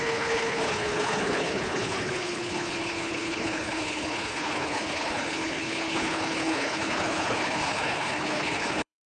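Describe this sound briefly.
Hubsan H501SS quadcopter's brushless motors and propellers running in flight on a 3S 11.1 V battery, heard on board as a steady whine whose pitch wanders with throttle.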